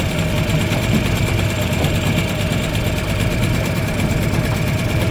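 Small boat's outboard motor running steadily, with a fast, even mechanical clatter.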